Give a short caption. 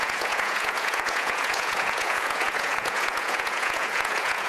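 Large audience applauding, a dense, steady wash of clapping that holds at the same level without letting up.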